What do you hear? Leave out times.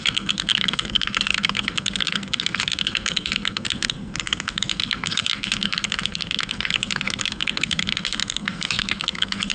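Steady, fast typing on a Keycult No.2/65 mechanical keyboard with a brass plate, lubed and filmed Alpaca linear switches and GMK keycaps, broken by a few brief pauses.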